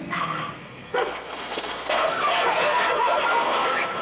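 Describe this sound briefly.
Baboon alarm calls: a loud falling call.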